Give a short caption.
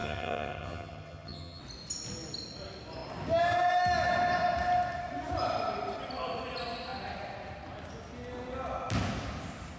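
Basketball bouncing on a hardwood gym floor, repeated sharp thuds echoing in a large hall, with players shouting now and then.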